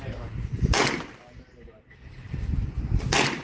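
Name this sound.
rifle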